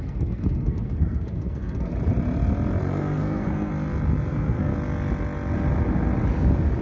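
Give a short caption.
Wind rumbling on the microphone over a small fishing boat's engine.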